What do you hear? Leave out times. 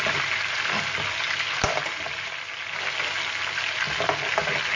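Chicken pieces sizzling in hot oil in a karahi, with a slotted spatula stirring and scraping them and now and then clicking against the pan.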